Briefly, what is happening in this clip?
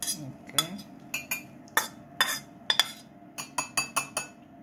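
Metal spatula scraping and clinking against a frying pan and a ceramic bowl as cooked tomato is tipped out of the pan.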